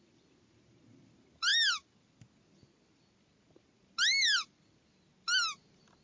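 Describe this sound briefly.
Roe deer lure call sounded to imitate a doe's fiep in the rut: five short, high-pitched squeaks, each rising and falling in pitch.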